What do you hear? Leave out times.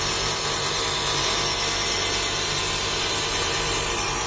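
Optilab optical lens edging machine running, its wheel grinding down the edge of a clamped bifocal lens as the lens turns on its chuck: a steady motor sound with grinding noise.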